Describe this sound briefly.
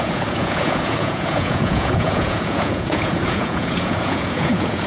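Steady wind rushing over the microphone, with water washing and lapping around the hulls of sailboats under way and a few small knocks.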